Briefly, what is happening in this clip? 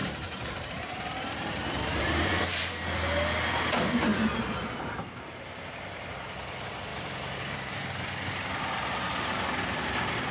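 Garbage trucks working curbside carts: an automated side-loader's hydraulic arm lifting and dumping a cart with clattering thumps, diesel engines revving to drive the hydraulics, and sharp air-brake hisses.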